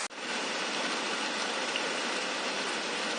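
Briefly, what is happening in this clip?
Heavy rain falling on corrugated metal roofs, with water pouring off the roof edges.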